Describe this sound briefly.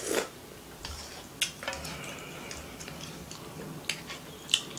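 Close-up eating of ramen: wet mouth clicks and chewing.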